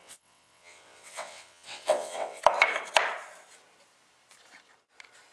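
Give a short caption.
Wooden pieces and tools being handled and set down: a series of short knocks and clatters with some rubbing and sliding in between.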